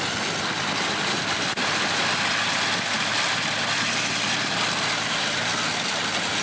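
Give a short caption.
BMP-1 infantry fighting vehicle driving off-road, its UTD-20 V6 diesel engine running steadily under load together with the noise of its tracks.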